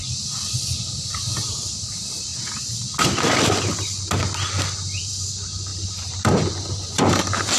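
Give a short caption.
Machete chopping and hacking at a fallen banana plant's stalk and leaves.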